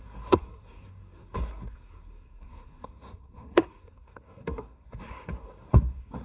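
Third-row seats of a Mitsubishi Outlander being handled and folded down: two sharp latch clicks and two dull thuds as the seat backs drop, with fabric and carpet rustling between.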